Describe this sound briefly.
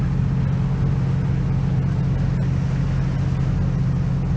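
Long-tail boat's engine running steadily under way, a constant low drone with an even rushing noise over it.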